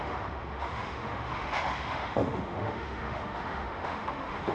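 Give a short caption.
Ice-hockey rink sound: skate blades scraping and carving on the ice, with a few sharp clacks through it.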